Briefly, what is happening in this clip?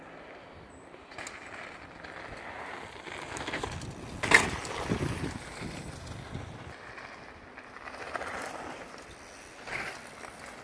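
Mountain bikes rolling past on a dirt trail: several swells of tyre noise on dirt and gravel as riders pass one after another, with two sharp knocks along the way.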